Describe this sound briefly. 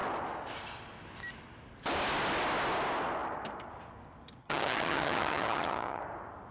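Smith & Wesson M&P15 AR-15 rifle fired in slow single shots inside an indoor range.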